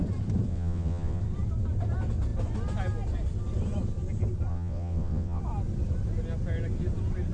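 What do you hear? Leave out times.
Junior roller coaster car running on its track: a loud, steady low rumble, with voices over it.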